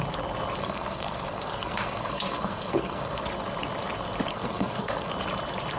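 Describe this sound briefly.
Spicy butter seafood boil sauce simmering in a stainless steel pot, a steady bubbling hiss.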